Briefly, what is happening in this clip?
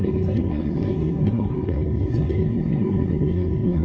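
Steady low hum and rumble inside the cabin of a Dash 8-400 airliner waiting on the ground.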